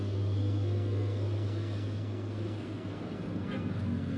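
Steady low engine hum from a motor vehicle, easing off about three seconds in, with a brief higher toot about four seconds in.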